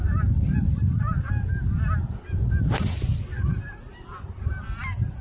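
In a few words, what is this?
golf club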